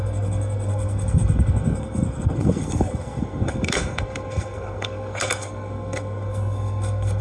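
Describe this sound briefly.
Coloured pencil scratching across sketchbook paper in two spells of quick shading strokes, over a steady low hum.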